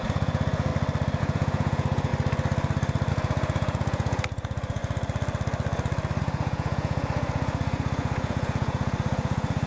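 Sears Suburban 12 garden tractor's Briggs & Stratton engine running steadily under load as it drags three spruce logs. A single sharp click about four and a half seconds in.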